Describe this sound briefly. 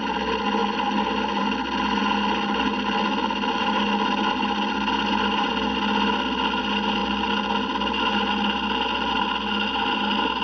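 Vertical milling machine running.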